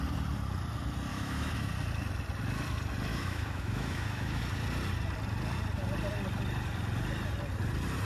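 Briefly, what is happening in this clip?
Motor vehicle engines running steadily, a continuous low rumble, with indistinct voices in the background.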